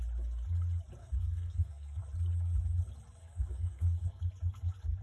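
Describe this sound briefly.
Water moving and trickling in a shallow, muddy stream pool where a person stands wading, under an uneven low rumble.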